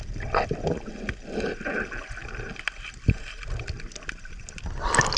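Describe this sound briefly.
Water sloshing around a small fishing boat.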